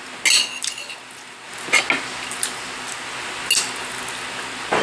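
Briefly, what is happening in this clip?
Metal spoon and fork clinking against a ceramic plate while eating, in irregular sharp taps, several of them ringing briefly.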